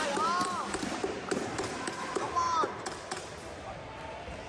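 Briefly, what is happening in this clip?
Badminton play in a large hall: a quick string of sharp racket hits on shuttlecocks and short shoe squeaks on the court mat, with voices in the background.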